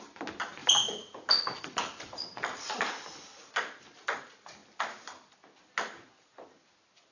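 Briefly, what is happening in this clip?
Table tennis rally.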